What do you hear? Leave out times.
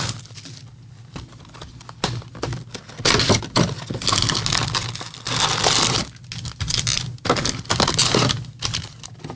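Cellophane wrapping on trading-card packs being torn open and crinkled in short, irregular bursts.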